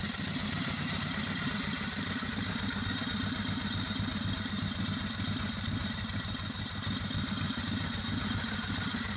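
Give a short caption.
1915 Harley-Davidson board-track racer V-twin engine running steadily on a test bench.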